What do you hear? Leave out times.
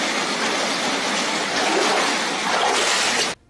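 Floodwater splashing and sloshing around a person's legs as they wade through it, over a steady rush of water.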